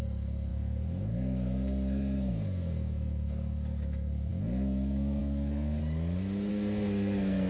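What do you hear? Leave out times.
Side-by-side UTV engine running under the rider, its revs rising and falling in several throttle surges with steadier running between them.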